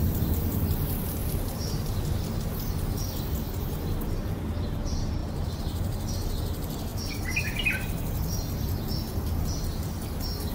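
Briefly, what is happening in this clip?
Park ambience.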